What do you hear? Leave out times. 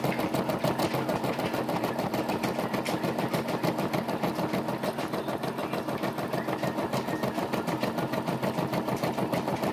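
Brother SE425 embroidery machine stitching a design.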